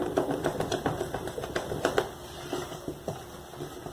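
Wooden spoon stirring a thick whipped-cream base in a plastic tub, knocking and scraping against the tub's sides in a quick, irregular run of light taps.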